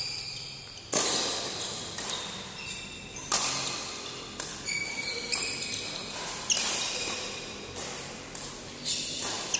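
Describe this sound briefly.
Shuttlecock struck back and forth with badminton rackets in a doubles rally.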